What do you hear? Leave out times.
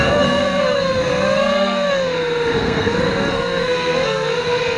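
Brushless motors and propellers of a HobbyKing FPV250 quadcopter, heard from a camera mounted on the quad: a steady whine that wavers up and down in pitch as the throttle changes.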